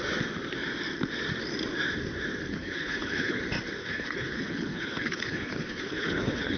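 Inline skate wheels rolling on a hard court, a steady rumble, with a few sharp clacks of hockey sticks and puck scattered through it.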